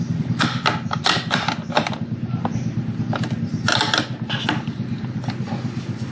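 Small steel combination wrench clicking against a nut and bolt as the nut is tightened: a series of sharp metallic clicks, one run about half a second in and another about three and a half seconds in, over a low steady hum.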